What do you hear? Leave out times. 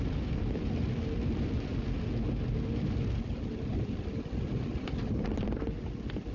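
Steady low rumble of a car driving on wet pavement, heard from inside the cabin.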